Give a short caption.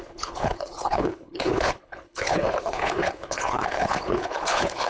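Crushed ice being crunched and chewed right at the microphone.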